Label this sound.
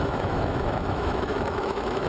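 electric ducted fan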